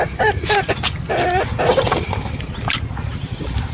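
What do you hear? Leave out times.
Chickens clucking in short, repeated calls, with scattered clicks and rustles from a cast net being picked over by hand.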